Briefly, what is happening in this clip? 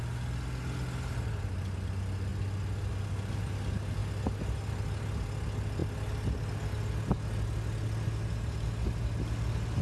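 1963 Ford Falcon Futura's 144 cubic-inch straight-six heard from the driver's seat, first at a low steady idle.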